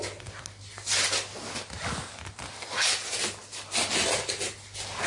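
Footsteps and clothing rustle on a wooden floor, coming in irregular short bursts, over a steady low hum.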